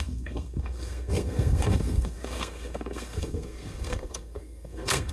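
Soft handling and rustling noises, with one sharp click about five seconds in.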